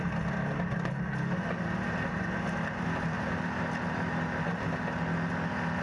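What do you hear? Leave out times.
Stockcar engine at racing revs, heard from inside the car. Its pitch drops and climbs again several times as the driver lifts off for the corners and accelerates out.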